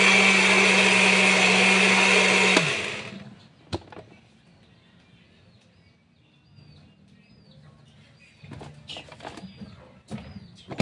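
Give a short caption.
Countertop blender motor running, blending ice and ube flavouring into a purple slush.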